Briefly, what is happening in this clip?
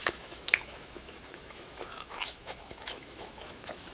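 Close-miked chewing of cheesy bread crust: faint, with scattered soft crunches and wet mouth clicks.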